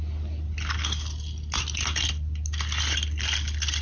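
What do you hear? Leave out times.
Small toy trains being handled, knocked together and moved about on a blanket: scattered clicks, clinks and rustles, with a few sharper clacks, over a steady low hum.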